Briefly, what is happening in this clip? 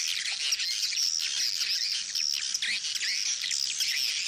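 Swiftlet lure call: a loud, dense chorus of high twittering chirps from many edible-nest swiftlets, the 'outside' calling sound played to draw swiftlets in to a bird house.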